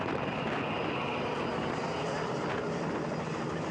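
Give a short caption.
Robinson R66 turbine helicopter running loud and steady, rotor turning through lift-off and a low hover.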